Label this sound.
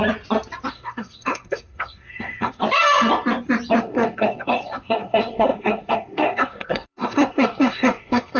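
chicken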